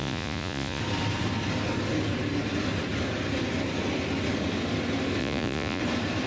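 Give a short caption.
Car engine idling steadily, a loud, even running sound with no revs.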